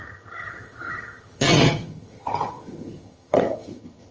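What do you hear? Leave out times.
A few clunks and knocks as the steel mixer-grinder jar and lid are fitted and set on the base.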